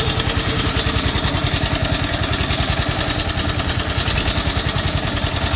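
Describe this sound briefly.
Small engine of a wooden river boat running steadily at an even pace, pushing the boat along.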